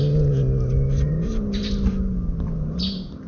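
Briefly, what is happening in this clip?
Stray cat caterwauling at another cat in a standoff: two long yowls that start high, slide down and waver into a low moan.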